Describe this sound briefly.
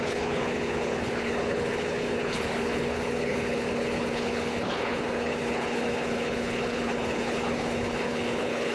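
Police water-cannon truck's engine and pump running close by: a steady loud hum over a rushing noise.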